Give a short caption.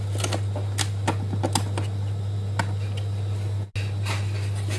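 A steady low hum.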